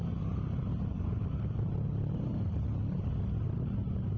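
Scooter engines running loud at close range as scooters ride past, a steady heavy engine note throughout.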